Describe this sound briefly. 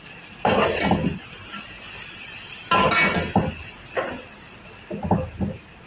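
A steel slotted spoon stirs boiled rice into sizzling okra masala in a metal pot, scraping against the pot in four or five strokes over a steady hiss.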